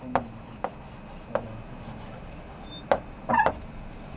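A pen writing on an interactive whiteboard screen: rubbing strokes broken by about seven irregular sharp taps as the pen meets the surface.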